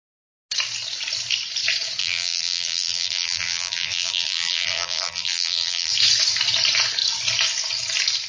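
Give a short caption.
Hamour fish steaks and chopped onion frying in hot oil in a pan.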